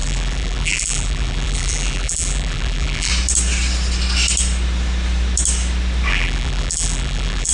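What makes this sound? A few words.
computer mouse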